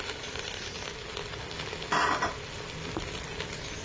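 Rice and masala frying in a pot with a faint, steady sizzle. A brief louder rustling burst comes about two seconds in, and a small click follows about a second later.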